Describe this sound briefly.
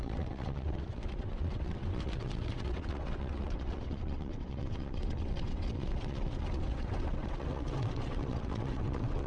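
Automatic car wash heard from inside the car's cabin: cloth brushes and water spray working over the car in a steady, loud rumble.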